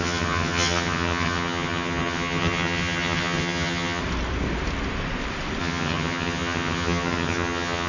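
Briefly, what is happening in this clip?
Riding a scooter along city streets.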